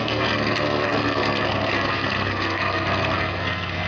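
Grumman TBM Avenger's Wright R-2600 Cyclone twin-row radial engine and propeller droning steadily as the aircraft flies past, loudest a second or two in and easing slightly after.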